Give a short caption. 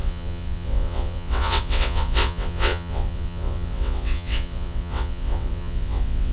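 Light metal clicks and clinks of a small steel workpiece being handled and seated in a milling machine vise.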